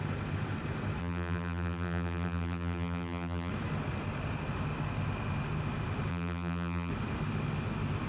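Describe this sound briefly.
Oil-fired X-class steam locomotive of the Nilgiri Mountain Railway standing in steam: a steady low hum with a hiss of steam over it.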